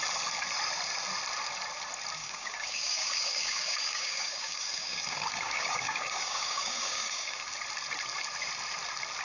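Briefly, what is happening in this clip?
A scuba diver breathing through a regulator, heard underwater through the camera housing.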